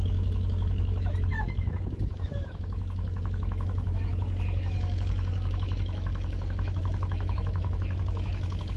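Engine of a small fishing trawler running steadily at low speed: a loud, steady low hum with a fast, even beat.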